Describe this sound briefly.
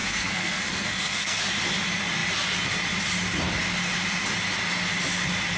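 Automatic liquid filling and capping line running: a steady mechanical hum and hiss with a constant high whine, and occasional short clicks.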